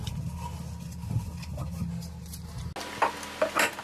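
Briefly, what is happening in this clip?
Ratcheting metal clicks in short bursts as a screwdriver turns a flat bar wrench inside an Oatey brass shower drain flange, tightening the drain.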